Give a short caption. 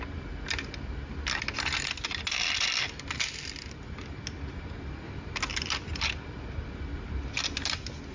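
Plastic and die-cast toy cars clicking and clattering against one another and against a cardboard box as a hand rummages among them, with stretches of scraping rustle now and then.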